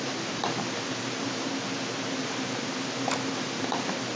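Three sharp computer mouse clicks, the first about half a second in and two close together near the end, over a faint steady hum and hiss.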